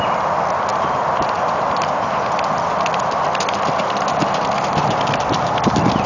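Hoofbeats of a horse being ridden on a dirt arena, faint at first and growing into dull thuds as the horse comes close near the end.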